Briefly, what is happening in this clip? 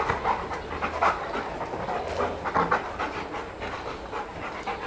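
A dog panting in quick, rhythmic breaths at close range, with a few sharp clicks among them.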